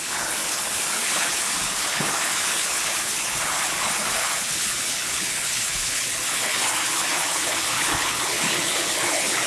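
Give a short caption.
Cordless drill driving screws into a wooden hearth frame in a run of short start-stop bursts.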